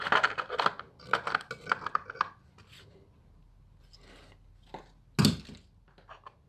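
A dry old pouch crackling and crinkling as fingers work it loose from a crack in a stone wall: irregular crackles for about three seconds, then a pause and one louder crackle about five seconds in.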